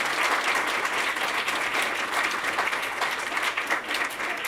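Audience applauding, a dense patter of many hands clapping that slowly dies down near the end.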